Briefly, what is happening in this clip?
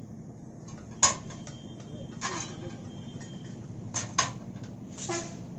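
A handful of light metallic clicks and clinks as metal pieces and tongs are handled in a forge hearth's coals.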